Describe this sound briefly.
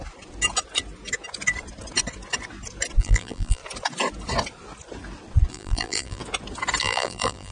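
Steel knife and fork cutting through pan-fried chicken and scraping and clicking on a ceramic plate, in several spells of sharp clicks and scrapes with short pauses between.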